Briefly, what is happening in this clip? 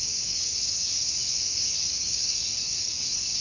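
Cicadas singing in dense summer choruses, a steady high-pitched buzz heard in several recordings cut one after another, so the pitch and texture of the chorus change suddenly a few times.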